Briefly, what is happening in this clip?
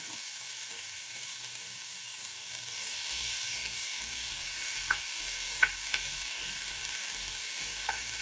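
Ground meat, onions and mushrooms sizzling in a frying pan while being stirred with a wooden spatula.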